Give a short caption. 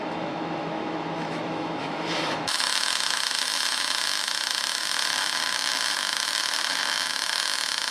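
MIG welder arc crackling and hissing as steel is welded.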